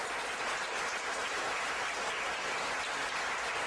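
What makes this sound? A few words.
audience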